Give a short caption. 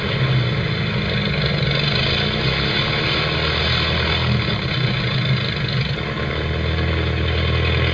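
The water-cooled Curtiss OX-5 V8 aero engine of a delta-wing aircraft, run on the ground for a test.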